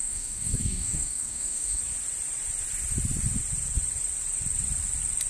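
Steady, high-pitched insect chorus, with low rumbles and thuds now and then.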